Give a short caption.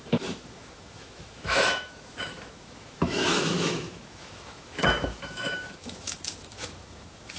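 Chef's knife on a plastic cutting board. Scattered knocks and scrapes come first as diced carrot is gathered up and moved to a bowl.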